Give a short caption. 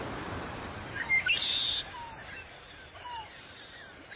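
Birds chirping and tweeting.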